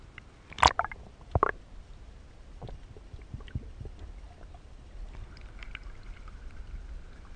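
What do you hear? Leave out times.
Water heard through a submerged underwater camera: a low, steady rumble.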